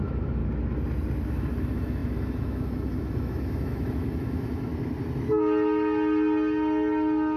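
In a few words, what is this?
diesel train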